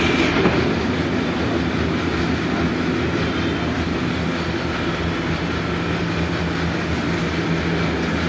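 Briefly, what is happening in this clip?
Steady mechanical drone with a low hum.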